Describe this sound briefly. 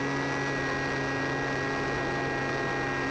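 Model Cessna 337's motor and propellers droning in flight, heard from the onboard camera.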